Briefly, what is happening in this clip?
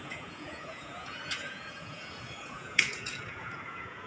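Toy remote-control helicopter's small electric rotor motors whining steadily as it flies low and comes down onto the tiles. A few sharp clicks cut in.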